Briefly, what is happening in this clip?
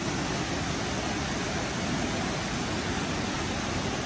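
A tall, multi-tiered waterfall over rock rushing steadily, a dense unbroken roar of falling water.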